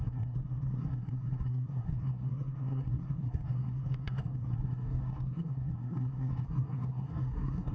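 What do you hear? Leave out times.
Strong wind rushing over the microphone of a bicycle racing at speed, a loud steady rumble with a constant low hum, broken by a few brief sharp clicks.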